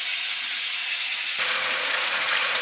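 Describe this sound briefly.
Sliced smoked duck frying in a nonstick pan on a gas stove.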